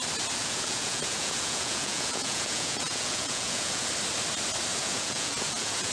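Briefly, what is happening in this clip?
Heavy rain pouring down in a steady, even hiss, mixed with floodwater running over a paved path.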